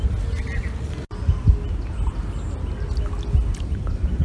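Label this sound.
bird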